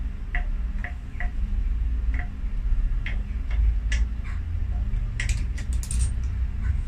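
Light metallic clicks and ticks from hand tools working on a motorcycle, coming irregularly a couple of times a second, with a quick flurry of sharper clicks about five and a half seconds in.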